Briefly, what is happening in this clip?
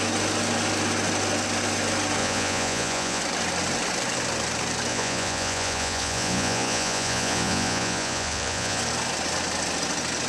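Diesel engines of small Kubota tractors running.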